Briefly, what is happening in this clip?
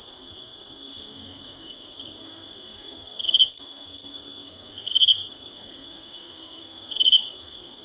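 Night insects calling faintly: a steady high-pitched trill.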